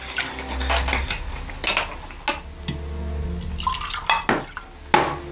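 Liquor poured from a bottle into glass tumblers, with a series of sharp glass clinks as the bottle and glasses knock against each other and the table. The loudest clink comes about a second before the end.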